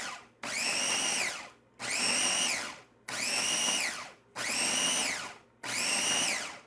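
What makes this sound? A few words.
food processor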